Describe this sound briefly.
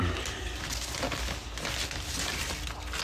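Loose soil being tossed by hand onto a terrarium background: faint scattered rustling and pattering.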